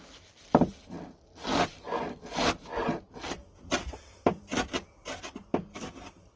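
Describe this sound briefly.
Chef's knife chopping fresh wild garlic leaves on a cutting board. A rustling scrape comes first.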